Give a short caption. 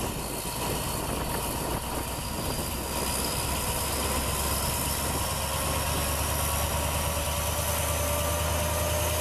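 Alsthom diesel-electric locomotive standing and running, a steady low engine rumble.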